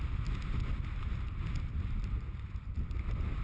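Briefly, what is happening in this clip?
Wind buffeting the camera microphone: a steady low rumble with a few faint clicks.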